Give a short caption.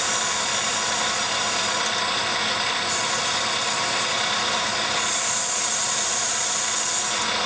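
A Hardinge HXL lathe, retrofitted to CNC, running a part: a steady machine noise from the turning spindle and the coolant pouring onto the work.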